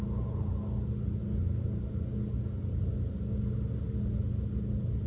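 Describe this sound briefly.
A steady low hum of room tone, unchanging throughout, with no other clear sound.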